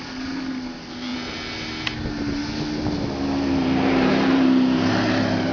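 Hummer H2's V8 engine revving hard under load as it climbs a sand slope. The pitch rises about three seconds in and stays high. One sharp click about two seconds in.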